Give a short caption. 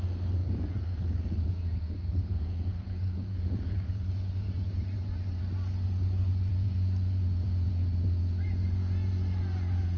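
Zenair 601 light aircraft's engine and propeller running at a steady low throttle while taxiing.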